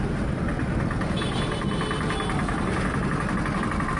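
Truck's diesel engine running, heard from inside the cab in slow traffic, with a light, fast, even rattle over it.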